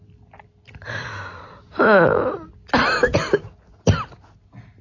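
A woman sick with COVID coughing and clearing her throat in short bouts: a breathy one about a second in, then voiced coughs, ending with a single sharp cough about four seconds in. The coughs come from a throat that is sore and very dry from the infection.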